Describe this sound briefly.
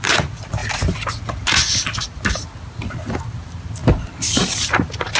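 Hands handling sketchbook paper and a cardboard marker box: scattered rustles, scrapes and knocks with quiet gaps between them.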